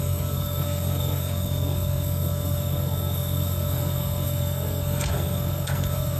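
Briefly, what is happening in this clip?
Steady mechanical hum with a constant whine from a standing train, broken by a few sharp metallic knocks.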